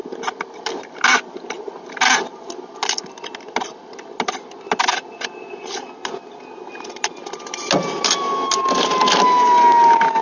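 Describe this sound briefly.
Irregular sharp knocks and metallic clinks from carpentry work on a shed, a couple of dozen strikes spread unevenly.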